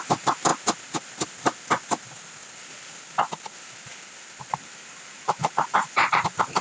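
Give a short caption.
Kitchen knife chopping vegetables, a carrot among them, on a wooden cutting board.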